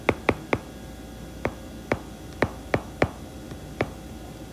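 A stylus tapping and clicking on a tablet's glass screen during handwriting: about ten sharp, irregularly spaced clicks as the word 'perpendicular' is written out.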